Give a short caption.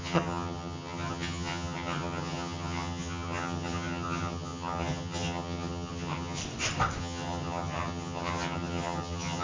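Two dogs, a Grand Basset Griffon Vendéen and a larger dog, play-wrestling on carpet: panting and scuffling, with short scattered knocks and scrapes.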